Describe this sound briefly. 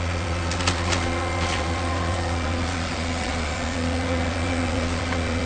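Tracked excavator's diesel engine running steadily while its bucket tears into a building's roof.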